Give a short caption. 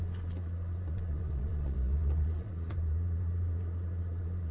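Suzuki Jimny JB23's 660 cc turbocharged three-cylinder engine driving off-road.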